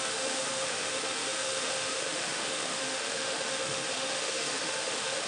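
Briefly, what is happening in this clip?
Steady machine noise in a stone-cutting works: an even hiss with a constant mid-pitched hum running through it.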